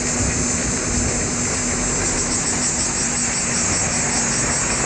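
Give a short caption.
Cicadas shrilling steadily in the trees, a high, pulsing drone throughout. A motor-vehicle engine runs low underneath.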